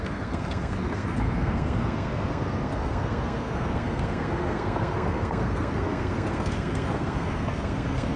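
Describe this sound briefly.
City road traffic noise, a steady hum of passing vehicles.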